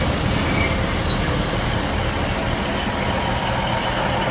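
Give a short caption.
Class 156 Super Sprinter diesel multiple unit arriving at a platform.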